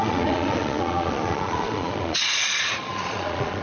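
A man's sharp, hissing exhale through the mouth a little past halfway, made while pressing a heavy barbell in partial bench-press reps. A steady low hum runs underneath.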